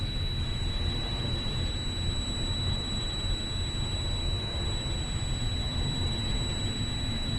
heiderscheid, wind power plant
Standing by a wind mill on a windy summer morning. The steady sound of a inside generator and the regular movement sound of the mills wings. In the distance the traffic of the nearby street.
Heiderscheid, Windkraftwerk
Neben einer Windmühle an einem windigen des im Turm befindlichen Generators und das Geräusch der regelmäßigen Bewegung der MWindrotoren. In der Ferne der Verkehr auf der Straße.
Heiderscheid, éolienne
Debout au pied du mât de l’éolienne. Un avion à moteur traverse le ciel, des oiseaux gazouillent et le bruit du mouvement des pales de l’éolienne.
Project - Klangraum Our - topographic field recordings, sound objects and social ambiences